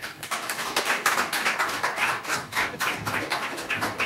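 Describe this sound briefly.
Light applause from a small audience.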